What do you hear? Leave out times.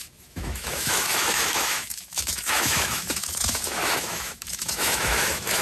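Dry rustling and crunching, as of something being handled, torn or trodden.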